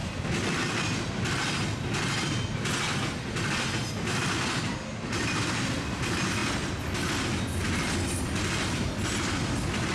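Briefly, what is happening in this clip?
Double-stack intermodal well cars of a freight train rolling past at speed, a continuous rumble of steel wheels on rail.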